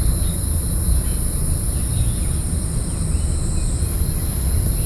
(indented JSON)
{
  "title": "金龍湖, 汐止區, New Taipei City - Morning at the lake",
  "date": "2012-07-16 05:59:00",
  "description": "Early in the morning, Morning at the lakes\nBinaural recordings, Sony PCM D50",
  "latitude": "25.07",
  "longitude": "121.63",
  "altitude": "14",
  "timezone": "Asia/Taipei"
}